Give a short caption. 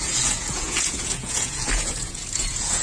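Thin plastic bag crinkling and adhesive tape being pulled and torn off its roll, in an irregular run of short rustles and rips.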